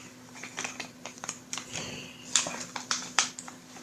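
Resin miniatures in small plastic bags being handled: a scatter of light clicks and crinkles, busiest about two and a half to three and a half seconds in.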